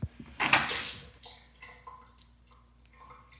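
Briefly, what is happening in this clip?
Handling noise from a phone held close: knocks, clicks and rubbing as it is moved and brushed against clothing.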